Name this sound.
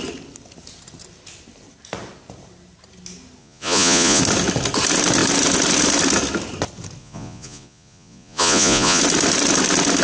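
sewing machine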